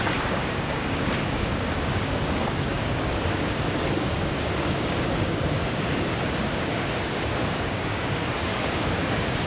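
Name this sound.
ocean waves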